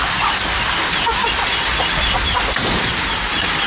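Free-range native chickens clucking in short, scattered calls around their feed, with one short, loud scraping noise about three seconds in.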